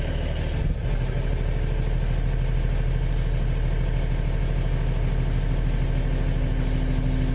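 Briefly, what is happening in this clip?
Kenworth T300 dump truck's diesel engine running steadily while driving the hydraulic hoist that raises the dump body.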